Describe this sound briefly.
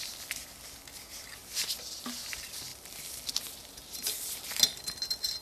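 Handheld rotary tool with a cone-shaped grinding bit whining at high speed as it grinds rust off a pickaxe's iron.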